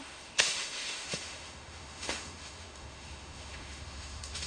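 A person falling from a tree trunk onto dry leaf litter: one sharp impact about half a second in, then a few lighter knocks and rustling of leaves.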